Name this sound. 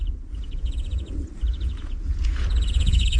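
cricket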